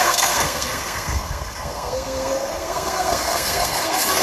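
Radio-controlled speedboat running across a pond, its motor whine wavering up and down in pitch with the throttle and fading as the boat runs away, over wind on the microphone.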